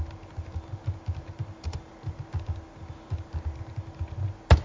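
Typing on a computer keyboard: a quick run of soft key presses, then one louder sharp click near the end. A faint steady hum runs underneath.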